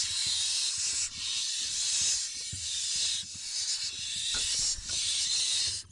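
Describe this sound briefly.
Barn owl nestlings giving their hissing, snore-like begging calls.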